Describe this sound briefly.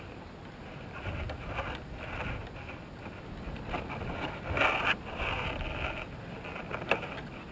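Rustling and scraping of dry grass nest lining as an adult Cape Rockjumper shifts on the nest and climbs out.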